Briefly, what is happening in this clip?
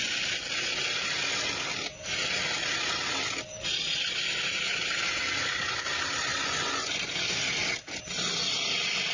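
Rikon wood lathe spinning a rough wooden log blank while a turning gouge cuts into it: a hissing, scraping cut over the motor's low hum.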